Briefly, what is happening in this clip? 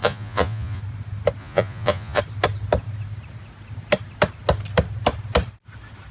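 A hatchet head striking a flat-cut wooden log round set on a stump.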